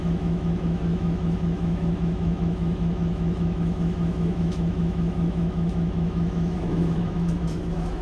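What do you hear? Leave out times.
Mercedes-Benz Citaro C2 Hybrid city bus running with a steady engine drone.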